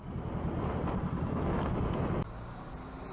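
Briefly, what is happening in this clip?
Motorcycle engine running with a fast, even low throb, with wind on the helmet camera.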